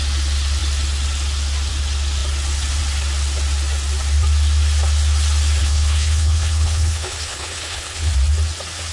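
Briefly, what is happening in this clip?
Chopped shallots, garlic and chillies sizzling in hot oil in a non-stick wok, a steady hiss over a low hum.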